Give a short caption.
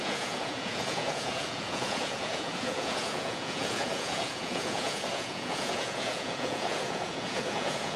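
Freight train's container wagons rolling past: a steady, loud rumble and rattle of steel wheels on the rails.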